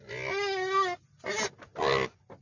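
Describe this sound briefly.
A pig grunting in its pen.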